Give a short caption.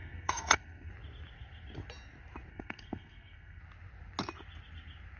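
Stainless steel lid being set on a Firebox Billy camp pot, with its wire bail handle clinking against the pot: a few metallic clinks.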